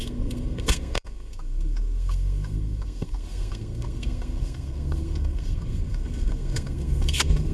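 Car engine and road rumble heard from inside the cabin while driving, the engine note rising several times as the car pulls away and accelerates. Two sharp clicks about a second in.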